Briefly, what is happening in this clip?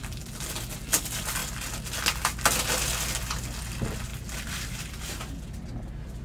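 Plastic packaging crinkling and rustling, with scattered sharp clicks and knocks, as card supplies such as top loaders are rummaged through and unwrapped.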